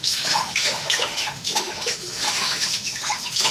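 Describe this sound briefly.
Water running from a tap and splashing unevenly, as something is rinsed under it.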